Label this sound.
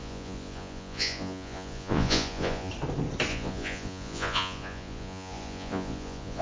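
fur stroking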